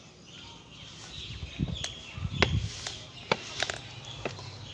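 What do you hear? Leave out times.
Footsteps on a stone floor.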